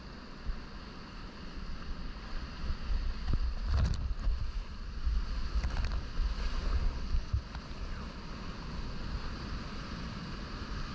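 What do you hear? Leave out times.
Whitewater rapids of the Snake River at about 7,800 cfs rushing and splashing around a kayak, with waves breaking over the boat and a low rumble of wind and water buffeting the microphone. A couple of sharp knocks cut through the rush.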